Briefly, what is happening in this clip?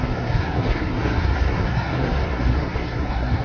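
Two ALCO diesel locomotives, a 1955 FPA-4 with its V12 251 engine and a 1946 S1 switcher with its six-cylinder 539 engine, idling steadily together while they warm up.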